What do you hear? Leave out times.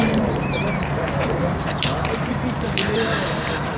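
Distant murmur of voices, with a few sharp clicks of metal boules knocking together.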